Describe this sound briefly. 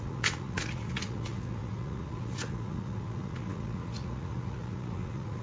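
A deck of tarot cards being shuffled and handled by hand.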